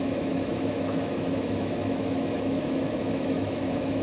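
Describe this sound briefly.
Steady whir and hum of a kitchen range hood fan running over a pot cooking on the gas stove, with a faint scrape or two of a silicone spatula stirring the pot.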